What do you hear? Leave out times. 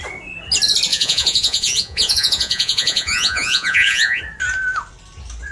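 White-rumped shama singing, with imitations of other birds' calls (lovebird, kapas tembak and spiderhunter).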